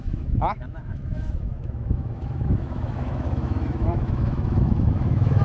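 A small engine running with a rapid low chug, growing louder through the second half as it comes closer.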